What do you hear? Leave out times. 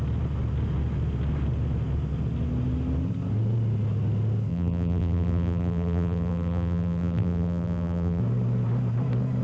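The 327 cubic-inch Chevrolet small-block V8 of a 1971 Datsun 240Z, heard loud from inside the cabin while it is driven on a racetrack.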